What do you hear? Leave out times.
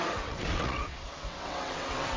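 Cars in a street chase: engines revving up and tyres squealing as an Audi S8 sedan slides through a corner.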